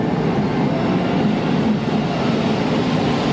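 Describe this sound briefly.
KiHa 85 series diesel multiple unit pulling slowly into a station platform: the steady sound of its Cummins diesel engines and rolling wheels as the cars pass close by.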